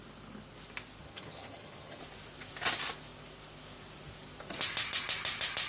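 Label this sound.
gas stove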